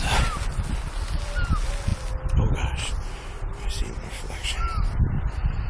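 Wind buffeting the microphone with a steady rumble, and a bird calling faintly a few times, short downward-curving calls.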